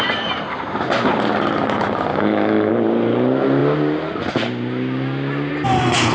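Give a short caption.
A Mitsubishi Lancer rally car's turbocharged four-cylinder engine revving hard as it drives past on a stage. The pitch climbs and drops again and again through gear changes, and the sound cuts abruptly between separate passes.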